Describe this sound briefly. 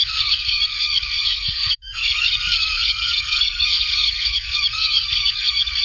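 A flock of gulls calling densely over one another, many overlapping cries with no pause.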